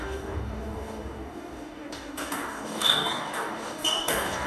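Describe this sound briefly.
Table tennis ball clicking off bats and the table in a rally.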